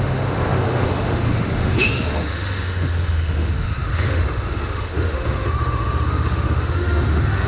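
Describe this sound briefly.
Honda CB500 motorcycle's parallel-twin engine running under way, heard from the rider's seat.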